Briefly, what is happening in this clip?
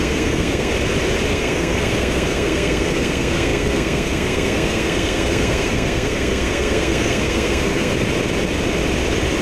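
Steady, unbroken noise of a helicopter in flight, picked up by a camera mounted on the outside of its fuselage.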